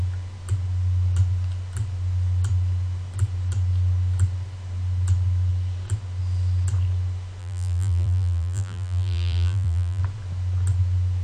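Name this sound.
computer mouse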